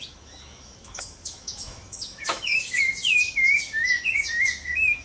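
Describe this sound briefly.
Rufous-bellied thrush (sabiá-laranjeira) singing.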